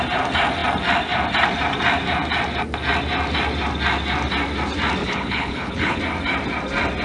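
Model steam train running along the layout track: a rapid, even mechanical rattle from the locomotive's running gear and the coaches' wheels, over a low steady hum.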